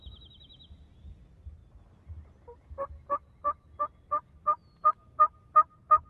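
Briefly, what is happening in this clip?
A wild turkey yelping.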